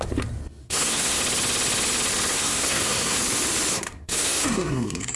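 Craftsman 1/2-inch air impact wrench hammering on a rusted, stuck Honda axle nut: a loud run of about three seconds, a brief stop, a short second burst, then the tool's whine falling as it spins down. The burst breaks the nut loose.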